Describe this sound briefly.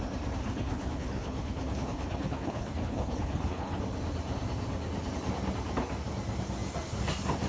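A boat ride's chain lift hauling a boat up its ramp.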